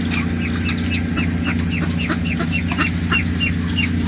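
Ducklings peeping steadily, short high peeps about four a second, over a steady low hum.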